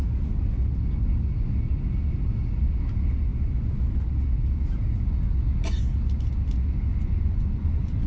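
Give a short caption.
Shinkansen bullet train running at speed, heard from inside the passenger cabin as a steady, loud low rumble, with two brief ticks.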